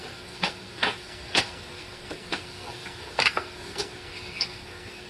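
A handful of light, irregular clicks and taps as plastic wiring-harness connectors and braided wires are handled and routed around an engine, over a faint steady hum.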